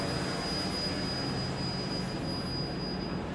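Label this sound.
machinery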